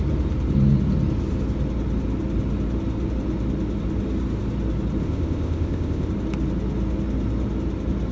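Steady low rumble of a car heard from inside its cabin, engine and road noise at low speed.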